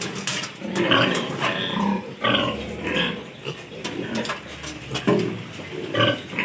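Several piglets calling in short, irregular bursts that overlap and break off, with quieter gaps between them.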